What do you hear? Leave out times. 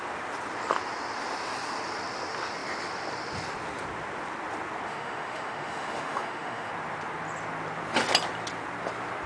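Steady outdoor background noise with a few sharp clicks and knocks.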